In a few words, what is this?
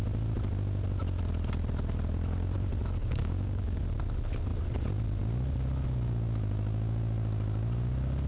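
car engine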